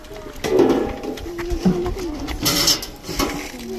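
A dove cooing a few low notes, with a short hiss a little under three seconds in.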